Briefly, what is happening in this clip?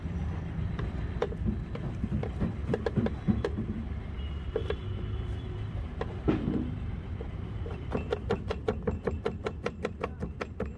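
Long kitchen knife chopping onion and green pepper on a wooden board.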